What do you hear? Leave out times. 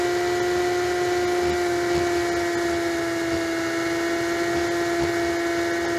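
Honda Magna V4 motorcycle cruising at a steady highway speed, heard from its handlebars. Its engine gives a steady whine that holds one pitch, over constant wind noise.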